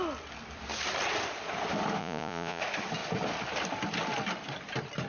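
A short rising-then-falling human cry, then the crash of a tall palm tree falling onto a house's tiled roof, followed by rustling fronds and a run of sharp cracks and knocks.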